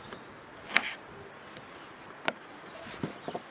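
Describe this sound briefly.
Chef's knife cutting pineapple into cubes on a wooden cutting board.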